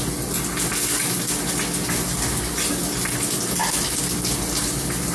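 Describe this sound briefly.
Breaded pork cutlet pieces sizzling as they fry in a frying pan, with metal chopsticks clicking and scraping against the pan as the pieces are turned, over a steady low hum.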